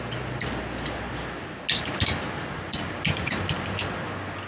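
Computer keyboard typing: sharp key clicks in short, irregular clusters.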